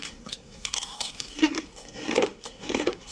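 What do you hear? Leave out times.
Shaved ice crunching and crackling as a metal spoon digs, scrapes and stirs through it in a plastic tray. It comes in stretches that swell and ease.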